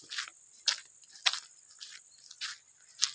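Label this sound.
footsteps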